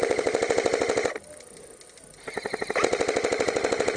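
Airsoft rifle firing two bursts of rapid full-auto fire close to the microphone. The first burst stops about one and a half seconds in; the second starts about a second later.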